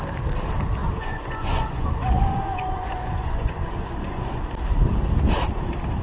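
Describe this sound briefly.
Wind buffeting a chest-mounted action camera's microphone while riding a bicycle on a paved road, a steady low rumble.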